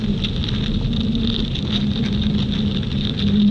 Hlevnik, Dobrovo v Brdih, Slovenia - Bees Recordings in the Beehive Through The Metal Net with Contact Microphone
Bees Recordings Through The Metal Net in the Beehive with Magnetic Contact Microphone.
Magnetic Contact Microphone (Monkey Sound)
Handheld Recorder TASCAM DR100-MKIII
Bees that day were quite irritated also because of the bad weather, which it was on the way.